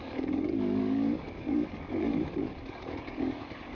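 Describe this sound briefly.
Dirt bike engine revving up and down in repeated short bursts of throttle, with knocks and clatter from the bike over rough ground.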